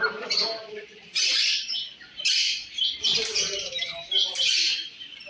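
Caged birds calling in a bird shop: a run of harsh, hissy calls about once a second.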